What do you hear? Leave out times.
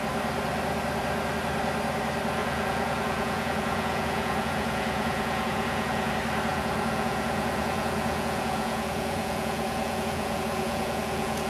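Ford F-350 Super Duty dually pickup's engine idling, a steady, even hum.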